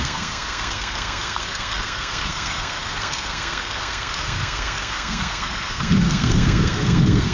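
Rain falling steadily in a thunderstorm, with a low rumble of thunder building about five and a half seconds in and staying loud to the end.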